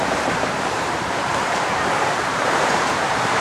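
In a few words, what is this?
wind and traffic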